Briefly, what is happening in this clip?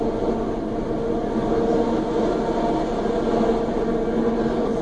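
DB Class 420 (ET 420) electric multiple unit running, heard from inside the car: a steady hum with a couple of lasting tones from the electric drive over the rumble of the running gear.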